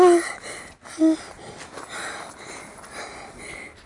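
Two short, loud vocal grunts in the first second and a half, then a person breathing hard.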